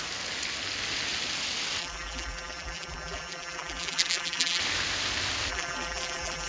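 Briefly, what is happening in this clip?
Steady rushing noise of rain and traffic on wet roads.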